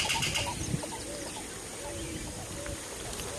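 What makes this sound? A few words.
kingfisher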